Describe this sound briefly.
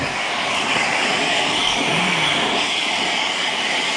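Two quick runs of sharp clicks.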